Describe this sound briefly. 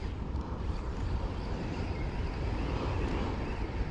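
Steady wind noise on the microphone over the sound of the sea.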